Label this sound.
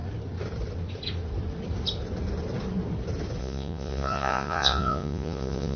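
rooster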